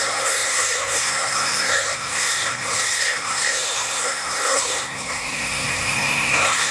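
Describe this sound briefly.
Dremel 4000 rotary tool with a porting bit grinding inside the cylinder port of a Chinese 80cc two-stroke bicycle engine, its motor whining steadily and wavering in pitch as the bit bears on the metal.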